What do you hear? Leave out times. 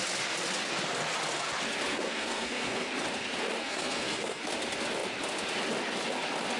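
Ride-on miniature railway train running, heard from on board: a continuous rattle of wheels on the track, with rapid clicks over the rail joints and a steady rush of noise behind them.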